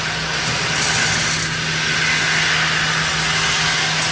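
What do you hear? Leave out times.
Arc welding and metalwork on a steel-tube frame: crackling, hissing noise that shifts in strength, with tool scraping on the steel, over a steady low machine hum.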